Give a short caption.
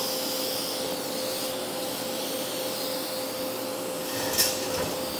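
TIG welding arc on a steel sprocket hub.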